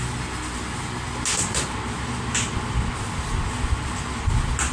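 A winter suit's zipper being worked by hand: a few short clicks and rustles, loudest as a pair about one and a half seconds in, with a couple of dull low thumps later on.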